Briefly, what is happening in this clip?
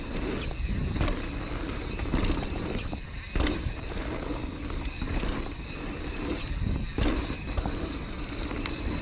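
Mountain bike clattering and rattling down a rough, rocky trail at speed, tyres and frame taking a steady stream of sharp knocks over a heavy low rumble.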